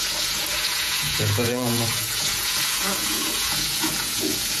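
Indian halibut sizzling steadily as it shallow-fries in hot oil in an aluminium kadai, with a spatula scraping and working under the fish in the pan to turn it.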